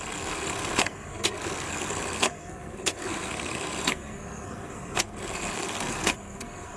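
Industrial Juki button-sewing machine stitching a button onto a garment. It runs in several short cycles of about a second each, and each cycle is marked by a sharp clack.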